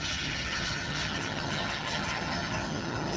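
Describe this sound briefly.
Cirrus Vision SF50 VisionJet's single Williams FJ33 turbofan at takeoff power as the jet rolls, lifts off and climbs away.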